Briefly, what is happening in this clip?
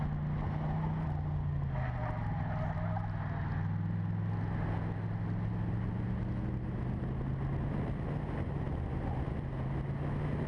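1992 Chevrolet Corvette's V8 engine driven hard through an autocross course, its note climbing and dropping again and again as the driver accelerates and lifts between cones.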